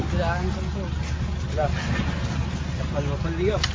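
A vehicle engine running steadily at idle, a low rumble under people's voices, with a sharp click just after the start and another near the end.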